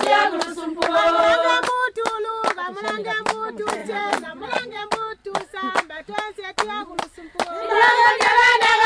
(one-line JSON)
{"title": "Manjolo, Binga, Zimbabwe - Manjolo Women's Forum....", "date": "2016-06-17 14:30:00", "description": "... every meeting begins and ends with singing and a prayer... one of the women's signature songs: the members of Zubo’s Manjolo women’s forum are encouraging each other and other women to work and stand on their own feet.\nZubo Trust is a women’s organization bringing women together for self-empowerment.", "latitude": "-17.77", "longitude": "27.41", "altitude": "638", "timezone": "GMT+1"}